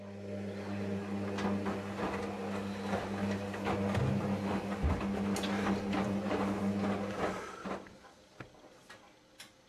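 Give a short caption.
Hoover Dynamic Next washing machine in its wash cycle.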